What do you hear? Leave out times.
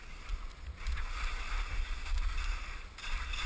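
Skis hissing and scraping over packed snow through a series of turns, with wind buffeting the camera microphone in gusts as the skier descends.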